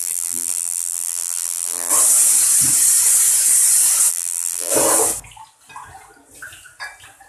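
Kitchen tap running water into a sink as steel utensils are rinsed, shut off sharply about two-thirds of the way through. Then a few faint clinks of steel dishes being handled.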